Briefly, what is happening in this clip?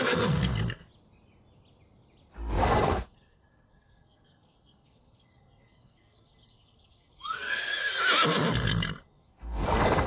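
Horse whinnying: about six long neighs, each starting high and falling in pitch with a quaver, with short bursts between some of them and quiet gaps between the calls.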